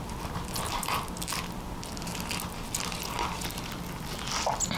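Fillet knife cutting a crappie fillet away from its skin on a cutting board: faint, scattered small crunches and ticks as the blade works through the flesh and scaly skin.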